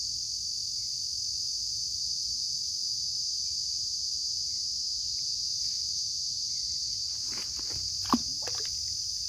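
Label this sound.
insects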